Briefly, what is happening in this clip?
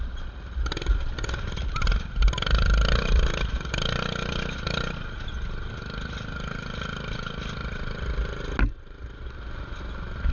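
Yerf-Dog two-seat go-kart's small engine running as the kart drives over dirt, its sound rising and falling with the throttle.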